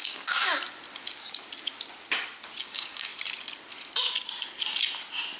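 A toddler's breathy huffs and short vocal bursts as he plays, with scattered light clicks and taps.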